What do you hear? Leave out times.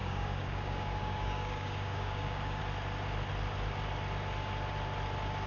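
Heavy diesel engines of a bulldozer and dump truck running steadily, with a high whine that wavers up and down in pitch.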